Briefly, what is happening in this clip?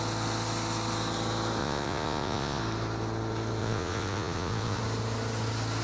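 Tractor-driven multi-crop thresher running steadily: the tractor engine and the thresher's drum and fan make a continuous mechanical hum.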